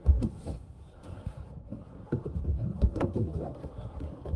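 Irregular knocks and clicks of gear being handled, over an uneven low rumble of wind on the microphone.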